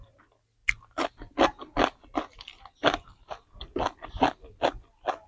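A person chewing a mouthful of crunchy raw green vegetable close to a clip-on microphone: a run of sharp crunches, two to three a second, starting about a second in.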